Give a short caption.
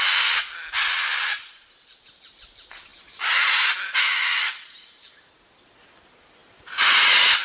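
Scarlet macaw screaming: loud, harsh, rasping calls repeated in bouts of one to several, with short pauses between.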